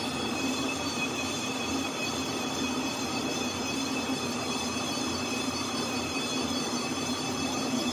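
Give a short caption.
Metal lathe turning a cast-iron truck brake drum, the cutting tool machining the drum's rim face. It gives a steady, high-pitched ringing tone over the noise of the cut.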